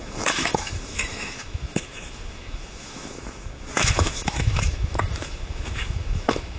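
A hatchet chopping firewood on a chopping block: two sharp chops about three and a half seconds apart, with lighter knocks of wood between and after.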